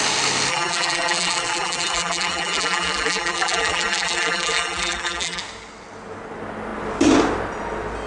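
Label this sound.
drill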